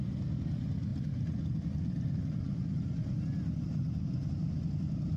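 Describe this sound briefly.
Several big V-twin cruiser motorcycle engines running at low revs as the bikes idle and roll off, a steady dense low rumble.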